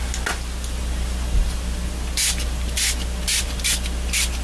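Five quick pumps of a Tattered Angels mist spray bottle, each a short hiss, about half a second apart. Before them, near the start, comes a single sharp click.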